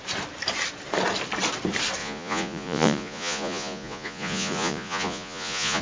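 Footsteps crunching and scuffing over rocky cave ground as several people walk on. Near the end a fast, even run of loud clicks starts, about ten a second.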